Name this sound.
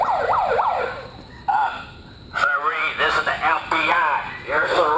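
megaphone siren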